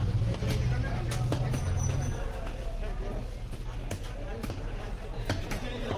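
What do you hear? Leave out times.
A large knife cutting through fish flesh and striking the chopping block: sharp knocks at irregular intervals. Market voices run in the background.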